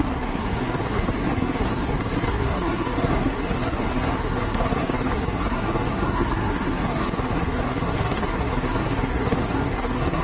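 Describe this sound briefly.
Wheel Horse garden tractor's small engine running steadily at close range, a loud constant drone with fast low firing pulses.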